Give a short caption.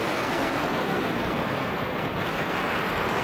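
Loud, steady rush of freefall wind buffeting a skydiver's helmet-camera microphone.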